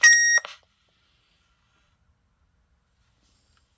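A short, loud, high-pitched squeal lasting about half a second, just after the start, heard through a CB radio's external speaker. It is typical of acoustic feedback from a handheld radio keyed up close to that speaker.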